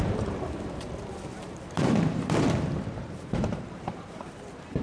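Aerial fireworks shells bursting close overhead: two loud booms about two seconds in, half a second apart, then a smaller bang and a sharp crack near the end, each trailing off in a rolling echo.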